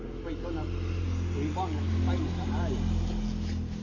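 Low rumble of a passing motor vehicle, swelling about a second in and fading near the end, under faint voices.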